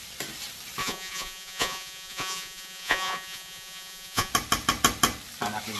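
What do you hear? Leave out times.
Fried rice being stirred and scraped with a spatula in a stainless-steel frying pan, scattered scrapes and clicks over a faint sizzle.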